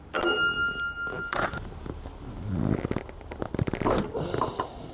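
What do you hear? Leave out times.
Hand tools clicking and clattering in a car's engine bay.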